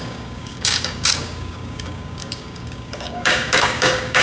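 Socket ratchet wrench clicking as a bolt on a shot blaster's brush-seal bracket is retightened: two clicks about a second in, then a quicker run of about five near the end.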